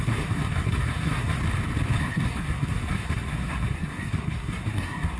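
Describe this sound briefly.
Honda Forza 125 scooter under way at road speed.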